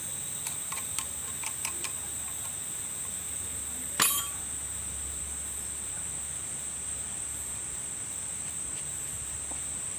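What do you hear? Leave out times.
Steady high-pitched drone of insects throughout. Over it come scattered light clicks and taps as the brush cutter's gearbox head is handled.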